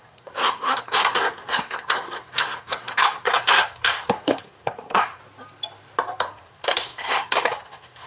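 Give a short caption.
Thin aluminium drinks can being slit with a multi-tool blade and its cut panels bent open by hand: irregular crinkling and clicking of the thin metal.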